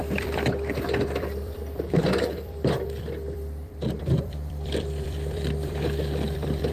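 John Deere compact excavator's diesel engine running steadily under hydraulic work while its bucket scrapes and drags through dirt and rocks, with a series of clunks and knocks, the loudest about two, three and four seconds in.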